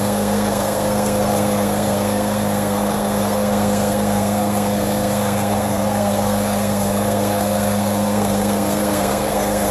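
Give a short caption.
Gas walk-behind lawn mower engine running at a steady speed while cutting grass: a loud, even hum that does not change.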